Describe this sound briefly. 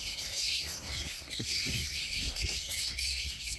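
Many small birds chirping continuously.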